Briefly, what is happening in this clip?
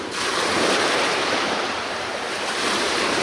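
Small sea waves breaking and washing up the sand at the water's edge.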